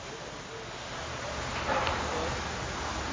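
Steady, even hiss of workshop background noise, with faint distant talk about halfway through.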